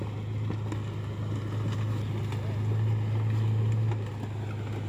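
Pickup truck engine running at low speed as it tows a loaded old truck box along the ground on a rope, a steady low hum with a rough dragging rumble over it. It gets a little louder between about three and four seconds in.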